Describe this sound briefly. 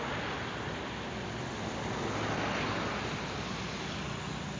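Caterpillar 320D hydraulic excavator's six-cylinder diesel engine running steadily while the machine swings and loads spoil into a dump truck.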